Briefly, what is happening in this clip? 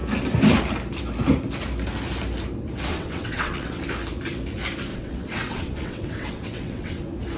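Cardboard and paper packaging being handled.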